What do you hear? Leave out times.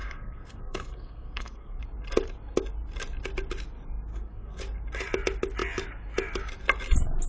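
A nuthatch pecking at sunflower seeds on a wooden feeder tray: irregular sharp clicks and taps.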